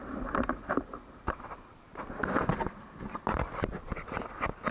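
River water splashing around an inflatable whitewater raft, with irregular splashes and sharp knocks, the loudest knock about three and a half seconds in.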